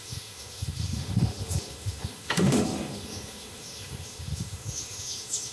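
Small birds chirping in many quick, short falling notes, over an irregular low rumble of wind on the microphone. A short, loud swish about two and a half seconds in.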